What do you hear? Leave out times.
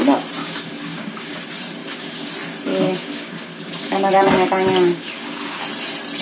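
Kitchen tap running steadily into a stainless steel sink, splashing over blanched papaya flowers in a plastic colander as they are rinsed by hand.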